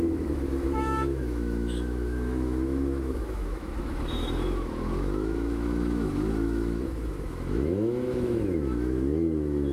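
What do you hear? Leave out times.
Kawasaki Z900's inline-four engine running under way, its pitch rising and falling with the throttle.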